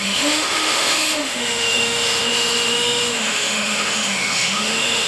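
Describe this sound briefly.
Rotary tool with a small diamond cutting disc, running and cutting. Its pitch rises and dips as the disc is pressed into the work.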